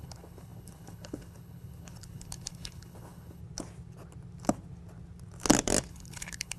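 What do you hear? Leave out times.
Protective backing being peeled off self-adhesive Velcro strips.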